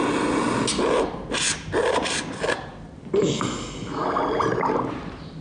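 Purple rubber pipette bulb being squeezed and released in foaming citric acid and baking soda solution, squelching and gurgling with air and liquid. It comes in a run of short bursts, then another cluster after a brief pause about three and a half seconds in.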